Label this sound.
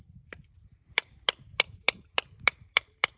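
coconut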